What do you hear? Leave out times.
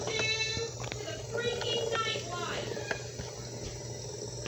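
Steady room and TV hum.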